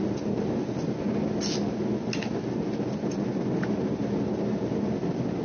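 Soft clicks and smacks of a baby being spoon-fed, over a low steady room hum; the loudest is a single sharp click about two and a half seconds in.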